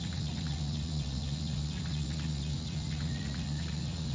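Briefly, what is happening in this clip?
Rainforest insects droning steadily on a high note.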